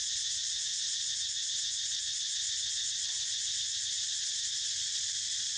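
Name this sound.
insects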